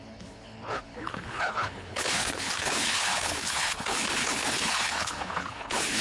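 Canada geese honking as a small flock comes in over the decoys. About one and a half seconds in, a rapid volley of shotgun shots breaks out, with more shots near the end and the geese still calling among them.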